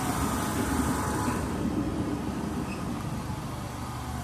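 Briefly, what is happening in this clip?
DART electric commuter train running into the platform and slowing, its wheel and rail rumble easing gradually.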